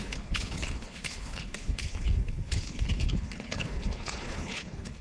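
A passing biathlete's strides on the course: a run of sharp, irregular clicks and taps over a low rumble.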